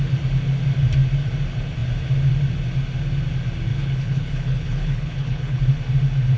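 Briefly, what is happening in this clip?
Cockpit noise of a Boeing 737 taxiing: a steady low rumble of the airliner's engines and rolling gear, heard from inside the flight deck.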